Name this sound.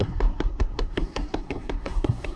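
sifter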